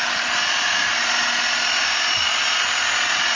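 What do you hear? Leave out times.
Handheld electric paddle mixer running steadily with a high motor whine, its PVC-pipe shaft churning foam into cement slurry to make aircrete.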